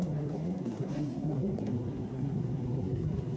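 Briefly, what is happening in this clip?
Thunderstorm: heavy rain and wind make a steady low rumble.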